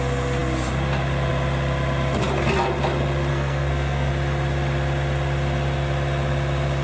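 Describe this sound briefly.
Gehl GE353 mini excavator's 32 hp Yanmar diesel running steadily while the boom, arm and bucket are worked hydraulically, the hydraulic tone shifting as the arm moves.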